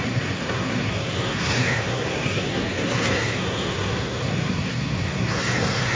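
Several LMP-class electric radio-control race cars running laps on an indoor carpet track. Their motors and tyres make a steady whirring that swells each time cars pass close by.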